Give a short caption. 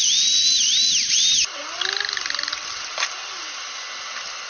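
High-speed power tool spinning a small wire brush against rusty cast-iron vice parts: a high-pitched motor whine whose pitch shifts up and down as the brush bears on the metal.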